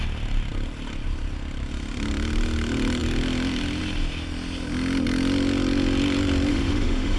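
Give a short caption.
Yamaha Raptor 250 quad's single-cylinder four-stroke engine revving hard under racing throttle, its pitch rising and falling again and again as the throttle is opened and shut.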